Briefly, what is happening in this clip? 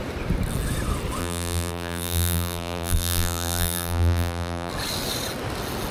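Spinning fishing reel being worked, its mechanism clicking and whirring in repeated short bursts, over surf washing against rocks and wind on the microphone.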